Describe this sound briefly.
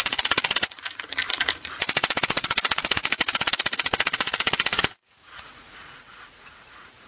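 Ball-peen hammer beating on a dented sheet-steel electric-motor fan shroud over a bench vise, knocking the dents out.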